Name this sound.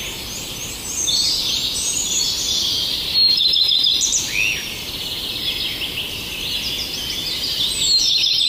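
birds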